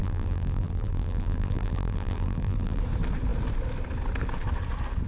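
Wind rumbling on a GoPro's microphone while riding a mountain bike uphill on a dirt trail, with scattered small ticks and crunches from the tyres and bike.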